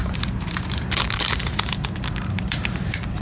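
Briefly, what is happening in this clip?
Trading-card booster pack wrappers being crinkled and torn open.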